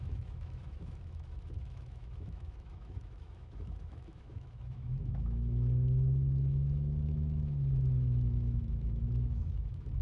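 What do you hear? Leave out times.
Car cabin noise while driving in hail and heavy rain: a steady low engine and road rumble, with hail and rain hitting the car's body and windshield.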